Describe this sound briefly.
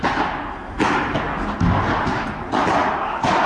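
Padel ball being hit back and forth in a rally.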